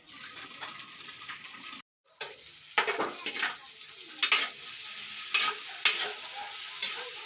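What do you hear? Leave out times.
Diced meat sizzling as it fries in a large steel wok, with a metal ladle scraping and stirring against the pan in repeated irregular strokes.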